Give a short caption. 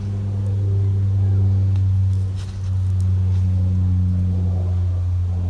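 A steady low mechanical hum with one higher overtone, starting abruptly and slowly swelling and easing in level.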